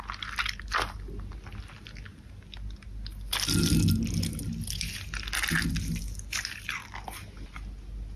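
Water-bead squishy ball being cut open with scissors and its clear gel beads spilling out into a glass tray, in two louder bursts of spilling about three and a half and five and a half seconds in, with smaller clicks and rustles of handling around them.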